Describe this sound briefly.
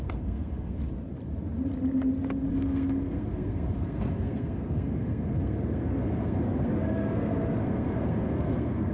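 Airbus A321neo cabin noise on final approach: steady engine and airflow noise.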